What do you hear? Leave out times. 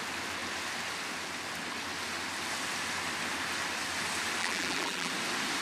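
Steady wash of surf on a rocky shore, an even rushing noise with no bird calls.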